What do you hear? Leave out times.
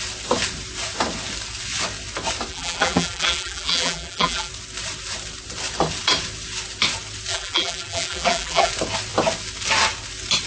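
White rice sizzling in a wok on high heat while a wooden spatula stirs and scrapes it, making irregular scraping taps against the pan.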